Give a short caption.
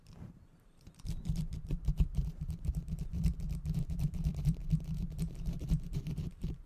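Hair clippers cutting close to the microphone: a steady low hum under a dense run of rapid clicks.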